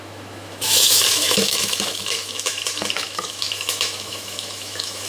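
Sliced onions and chillies hitting hot oil in a pressure cooker pan: a loud sizzle starts suddenly about half a second in and carries on as frying with scattered pops while a ladle stirs.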